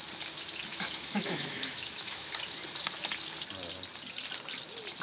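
Food frying in hot oil: a steady sizzling hiss with scattered small crackles.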